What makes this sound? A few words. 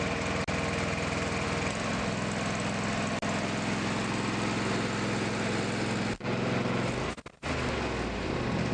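lawn tractor engine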